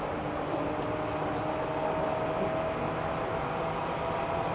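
Running sound inside a chopper-controlled Seibu 3000 series electric train: the traction motor whine rises slowly in pitch as the train gathers speed, over a steady noise of the car running on the track.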